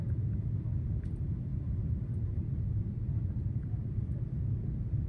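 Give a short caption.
Steady low rumble of an airliner cabin in flight on approach.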